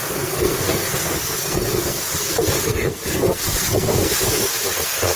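Wind rushing over the microphone while sliding down a snow slope, with the hiss and scrape of snow under the rider's feet, rising and falling in uneven surges.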